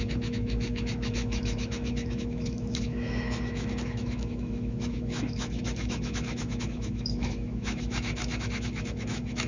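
Felt-tip marker rubbing on paper in rapid, faint back-and-forth strokes as a stem is filled in solid black.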